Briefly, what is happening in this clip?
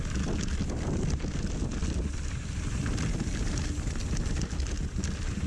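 Wind rushing over the rider's camera microphone as a mountain bike rolls fast down a dirt trail, with a steady low rumble of tyres on dirt and gravel and frequent clicks and rattles from the bike.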